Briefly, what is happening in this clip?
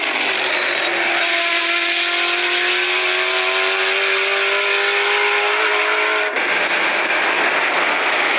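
A motor vehicle engine revving over a steady hiss.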